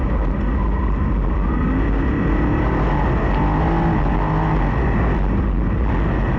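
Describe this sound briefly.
USAC sprint car's V8 heard onboard at racing speed.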